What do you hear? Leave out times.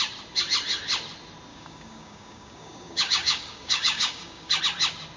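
An owl calling at night.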